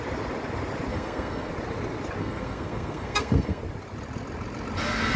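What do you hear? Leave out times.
Road traffic at a junction.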